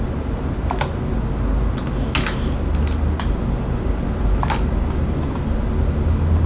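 Scattered clicks of a computer mouse and keyboard, some in quick pairs, the loudest about two seconds in, over a steady low hum.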